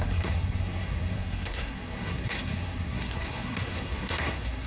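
Cardboard shipping box being opened by hand: a few scattered sharp clicks and rustles of flaps and contents being handled, the loudest a little past four seconds in, over a low steady hum.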